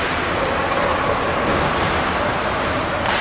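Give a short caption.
Ice hockey play in a rink: a steady wash of skates scraping on the ice, with a few sharp clacks of sticks and puck.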